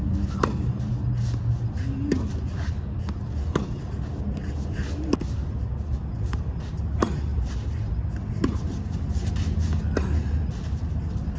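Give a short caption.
Tennis rally.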